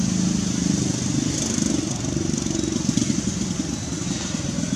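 A small engine running steadily, a low even rumble with a fine rapid pulse.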